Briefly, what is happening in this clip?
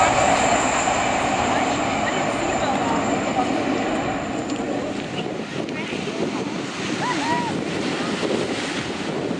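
First Great Western High Speed Train with Class 43 diesel power cars passing close at speed.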